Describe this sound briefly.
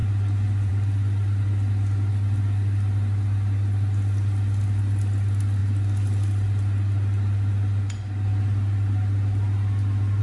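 A steady low hum, with a few light clicks and scrapes of a spatula and spoon on the griddle and cutting board.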